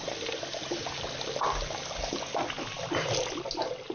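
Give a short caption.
Several taps running into sinks, a steady splashing rush of water.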